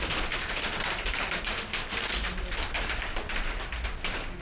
Port Carlisle, Cumbria, UK - Hailstorm
Hail falling on plastic roof. ST350 mic, binaural decode
United Kingdom, European Union, 26 April 2013, 15:20